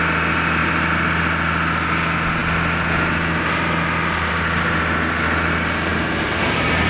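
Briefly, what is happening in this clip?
Fishing boat's engine running with a steady low drone while the boat cruises, an even hiss over it.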